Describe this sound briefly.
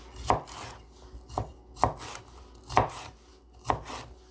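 Chef's knife cutting a green bell pepper on a cutting board.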